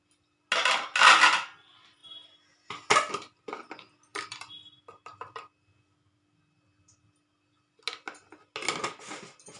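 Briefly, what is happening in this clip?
Metal kitchen pots and utensils clattering and clinking as they are handled.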